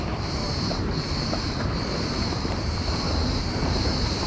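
Cicadas droning in the trees: a steady high buzz that pulses briefly a few times in the first couple of seconds, then holds even, over faint outdoor ambience.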